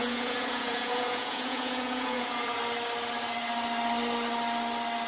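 Electric drill boring into the wooden ceiling framing overhead. Its motor runs at a steady, high pitch under load, then stops abruptly at the end.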